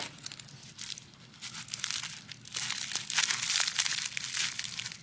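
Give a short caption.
Plastic bubble wrap crinkling and crackling as it is cut with small scissors and pulled off a nail polish bottle, with sharp clicks among the rustle.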